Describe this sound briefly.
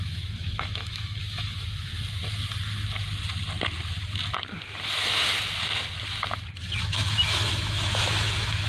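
Dry cut wheat stalks rustling and crackling as armfuls are gathered up and carried.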